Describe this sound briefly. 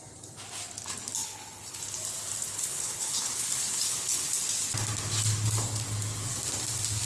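Stuffed paratha frying in ghee on a hot tawa: a steady sizzle full of small crackles.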